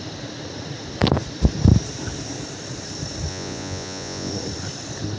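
A cluster of sharp knocks and scrapes about one and a half seconds in as a freshly caught fish is handled and unhooked, over a steady outdoor hiss with a thin high whine.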